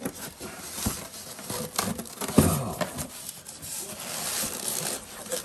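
Cardboard and styrofoam packing being handled and pulled out of a box: irregular rustling and scraping, with a louder bump about halfway through.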